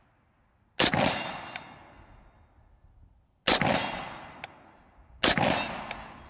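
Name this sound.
rifle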